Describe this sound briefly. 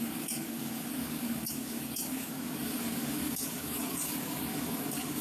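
A metal spatula stirring and scraping chopped jute leaves in an aluminium kadai, giving several sharp, irregular clinks of metal on the pan over the steady hiss of the leaves frying in oil.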